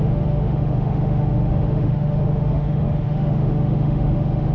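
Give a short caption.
Straight-piped semi truck's diesel engine running at a steady speed under way, a loud, even drone whose pitch holds constant, heard from inside the cab.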